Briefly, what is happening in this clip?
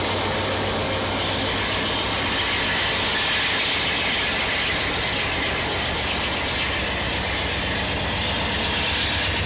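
Norfolk Southern freight train rolling past: a diesel locomotive's engine runs with a steady low hum while the tank cars and boxcars rumble over the rails.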